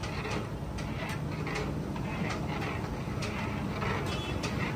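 Busy street ambience: a steady low rumble with irregular sharp clinks and clatters.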